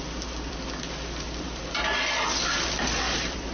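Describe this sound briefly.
A spatula scraping and sliding fried eggs across the nonstick surface of a Blackstone 17-inch electric griddle, over a faint sizzle.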